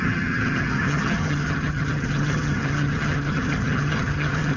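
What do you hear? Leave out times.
Snowmobile engine running under way as the sled pulls off.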